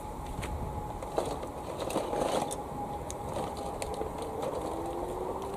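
Scattered light clicks and rustling as the edge of a fine-mesh garden net is handled and fixed down, over a faint steady high tone.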